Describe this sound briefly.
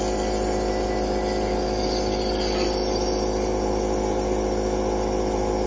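Compressor nebulizer running steadily, its small motor giving an even, multi-toned hum that does not change.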